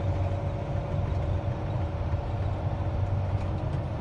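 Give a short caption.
Mack dump truck's diesel engine and road noise heard from inside the cab at steady highway speed: a continuous low rumble with a faint, nearly level whine above it.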